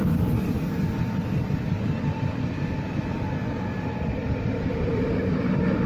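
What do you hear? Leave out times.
An Alstom Régiolis regional electric multiple unit passing close by at speed: a steady rumble of wheels on rails.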